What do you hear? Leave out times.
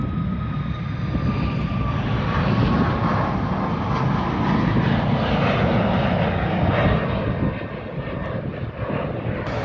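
Jet airliner engines at take-off power, heard close to the runway across several cuts: a Boeing 737 MAX with a faint falling whine, a Boeing 737-800 on its take-off roll.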